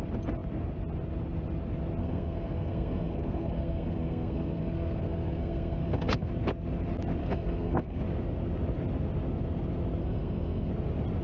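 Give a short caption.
Side-by-side UTV engine running steadily at trail speed, heard from inside the cab over dirt-road noise.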